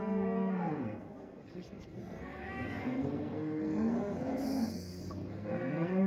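Cattle mooing: several long moos one after another, a loud one at the start and another loud one beginning about five and a half seconds in.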